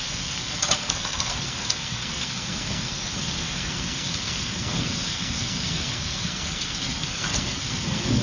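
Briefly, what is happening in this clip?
Thunderstorm wind blowing in gusts with moderate rain falling: a steady low rumble under the hiss of rain and scattered ticking drops.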